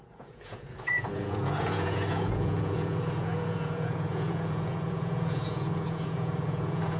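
A microwave oven started with a short beep and then running with a steady electrical hum, with one knock about two and a half seconds in.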